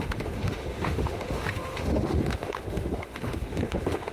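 Street ambience while walking: irregular clicks and knocks with footsteps, and people talking in the background.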